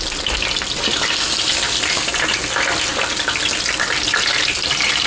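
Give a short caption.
Trout fillets breaded in cracker crumbs frying in hot oil in a frying pan.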